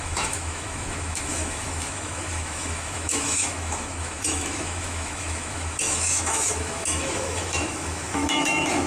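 Spatula stirring egg curry in a metal kadai, scraping and knocking against the pan in short irregular strokes that come closer together and louder in the second half.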